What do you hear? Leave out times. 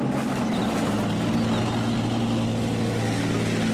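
Leopard 2 main battle tank driving, its V12 diesel engine and steel tracks running loud and steady.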